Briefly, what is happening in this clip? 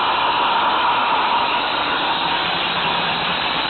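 Steady rushing running noise from a 16 mm scale garden railway train, heard from a camera riding on it.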